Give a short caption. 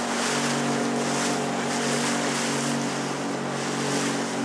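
A small motorboat's engine running steadily under way, with a constant rush of water and wind over the microphone.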